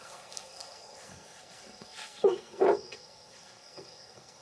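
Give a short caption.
Rural outdoor ambience: insects droning steadily on one high pitch while birds chirp now and then. Scattered knocks break in.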